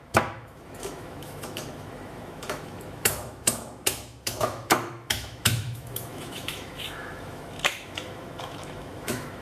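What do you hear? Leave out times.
Crab pieces pounded lightly in a heavy stone mortar.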